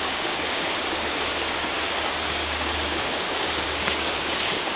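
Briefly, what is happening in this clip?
Creek water running steadily over a stony bed, with a few brief soft clicks.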